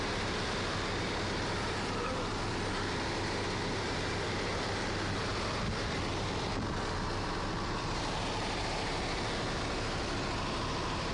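Heavy diesel vehicle engines running steadily at close range, with a low hum under a constant rushing noise that does not change.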